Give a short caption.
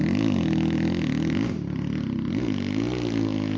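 Trail motorcycle engine revving.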